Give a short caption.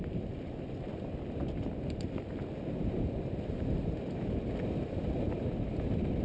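Specialized Demo downhill mountain bike rolling fast over a dirt trail, heard from a helmet-mounted camera: a steady low rumble of tyre and wind noise with small rattles.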